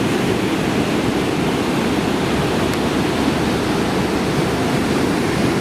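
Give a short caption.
Ocean surf: a steady, even rush of breaking waves that never lets up.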